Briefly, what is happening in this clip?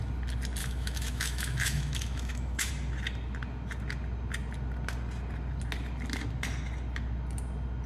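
Plastic candy toys and containers being handled.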